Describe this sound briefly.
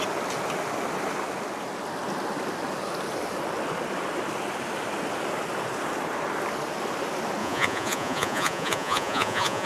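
A mountain river rushes steadily over rocks.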